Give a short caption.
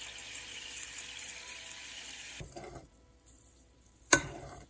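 Carrots sizzling gently in oil in a frying pan as a slotted spoon turns them.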